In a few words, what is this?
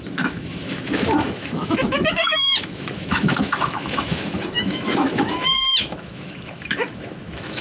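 goat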